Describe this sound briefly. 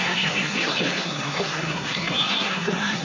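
Small birds chirping and calling: many short, high chirps and whistles overlapping, with a few faint knocks.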